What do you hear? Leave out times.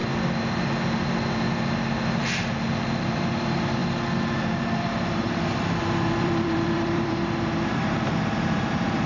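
Truck-mounted crane's diesel engine running steadily, its speed shifting slightly now and then as the crane works.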